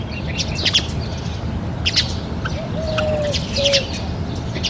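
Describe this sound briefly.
House sparrows chirping busily, many short, sharp chirps overlapping.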